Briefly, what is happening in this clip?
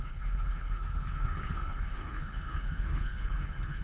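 Bajaj Boxer CT 100's small single-cylinder four-stroke engine running on the move.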